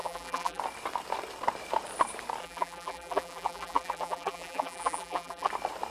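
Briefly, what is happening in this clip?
Horse hooves clip-clopping steadily and without a break, many hoof falls close together.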